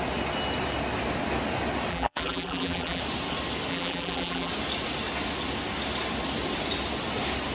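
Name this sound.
factory machinery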